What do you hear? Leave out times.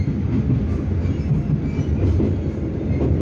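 Steady low rumble of a folding-door Chu-Kuang express passenger coach running along the rails, heard from inside the car, with faint scattered clicks and rattles.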